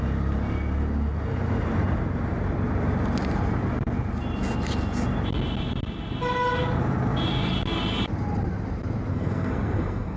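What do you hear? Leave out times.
Riding inside an auto-rickshaw in city traffic: the engine and road noise run steadily.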